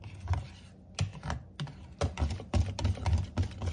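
Wire balloon whisk beating thick batter in a ceramic bowl, its wires clicking and knocking against the bowl about three times a second, with a short lull about a second in.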